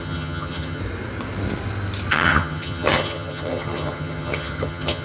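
A spatula stirs and scrapes a thick cashew-fig paste in a steel pan, with bangles clinking on the stirring wrist. There are a couple of louder scrapes or knocks about two and a half and three seconds in.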